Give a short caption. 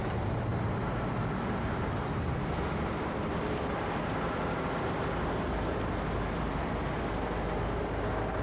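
Heavy-haul tractor-trailer and its convoy approaching.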